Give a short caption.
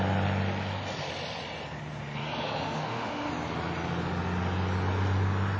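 A vehicle engine running with a steady low hum.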